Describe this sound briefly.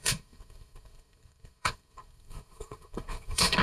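Plastic and metal parts of an SC10 short course RC truck clicking and rattling as they are handled and fitted together by hand.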